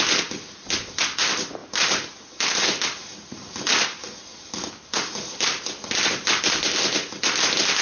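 Ground firework fountain spraying sparks, with a rapid, irregular run of sharp cracks and pops from its bursting stars over a steady hiss. The crackling stops just before the end.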